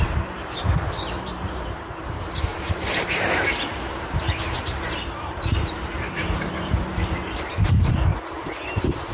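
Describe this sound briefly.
Small songbirds giving scattered short, high chirps over quiet outdoor background.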